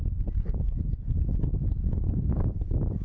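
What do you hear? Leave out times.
Strong wind buffeting the camera's microphone on an exposed hillside: a loud, uneven rumble that flutters rapidly.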